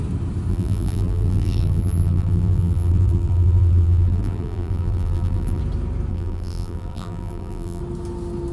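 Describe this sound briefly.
A city bus running at road speed, heard from inside the passenger cabin.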